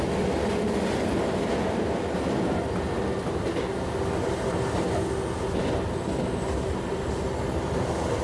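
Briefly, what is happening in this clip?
Keisei 3400 series electric commuter train running at a steady speed, heard from aboard: a continuous rumble of wheels on rail with faint steady motor tones.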